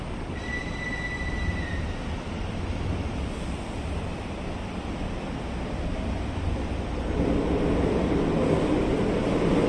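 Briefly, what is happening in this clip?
Steady road traffic at a busy highway junction: a continuous low rumble of engines and tyres.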